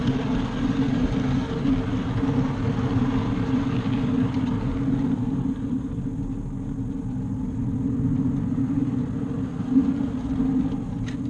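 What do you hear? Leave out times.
Backyard railway train running along its track: a steady motor hum with wheel-on-rail noise.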